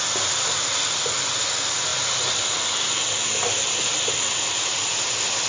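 Chopped parsley, onion and garlic sizzling in hot oil in a frying pan: a steady hiss. A metal spoon stirring through them gives a few faint ticks.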